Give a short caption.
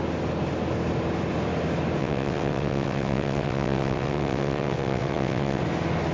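Steady drone of a 1974 Cessna 177B Cardinal's four-cylinder Lycoming O-360 engine and propeller in flight, heard inside the cabin, with a constant hiss of air noise under it.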